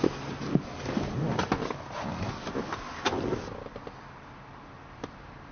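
Handling noise inside a car cabin: knocks, taps and rustling against the seats as the camera is moved through the interior, settling after about three and a half seconds. A single sharp click follows a little after five seconds.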